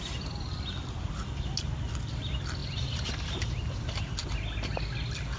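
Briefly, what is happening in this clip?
Outdoor rural ambience: a steady low rumble, with several short rising-and-falling animal calls, a few high bird chirps, and scattered sharp clicks.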